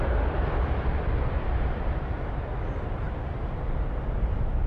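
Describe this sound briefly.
Boeing 777F freighter's twin GE90 turbofans at takeoff power: a loud jet roar with a deep rumble as the aircraft lifts off and climbs away.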